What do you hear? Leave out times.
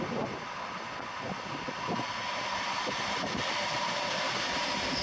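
EN57 electric multiple unit running in along the platform, its rolling noise growing louder as it comes close.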